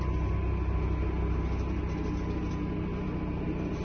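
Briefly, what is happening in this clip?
Steady low mechanical hum inside a motorhome's cabin.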